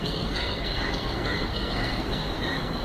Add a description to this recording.
Soundscape from my balcony in Colombo on the morning of the Sinhala-Tamil New Year. The usual suspects are there, a srilankan broom brushing the leaves away, the crows, the chipmunks and various other birds that I can't name including a very close visitor towards the end of the track. Its much quieter than usual because its a holiday and its the only day of the year that I haven't seen any buses (the noisiest most dangerous things around) on the road. You can even hear the waves of the sea if you listen carefully.